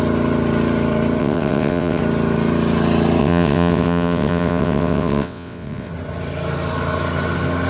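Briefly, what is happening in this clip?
Cummins ISX inline-six diesel in an International ProStar truck pulling steadily.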